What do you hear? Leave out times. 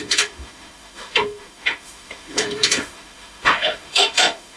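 Sharp metal clicks and knocks of a wood lathe being set up: the tool rest is positioned beside a square blank and the chuck turned by hand, with no motor running. Short clusters of knocks.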